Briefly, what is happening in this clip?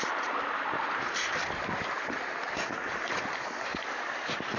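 Footsteps and camera-handling knocks, irregular sharp clicks and scrapes, as a hiker scrambles over creek-bed rocks with a handheld camera, over a steady rushing background.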